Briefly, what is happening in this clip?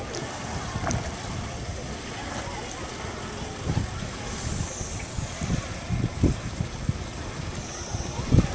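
Splashing from a swimmer's flutter kick at the pool surface, with irregular small splashes over a steady wash of water noise.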